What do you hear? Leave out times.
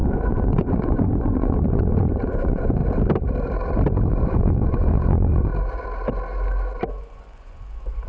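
Wind rumble and rattling from a camera riding on a moving bicycle over pavement, with many small knocks.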